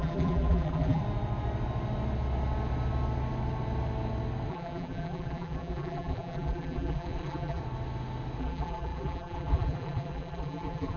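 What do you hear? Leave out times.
HO scale model train of Rio Grande diesel locomotives pulling coal hoppers, running steadily past with a continuous diesel engine sound over a low rumble.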